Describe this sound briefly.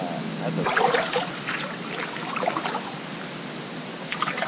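Water trickling and dripping around a kayak on calm water, over a steady high-pitched insect drone.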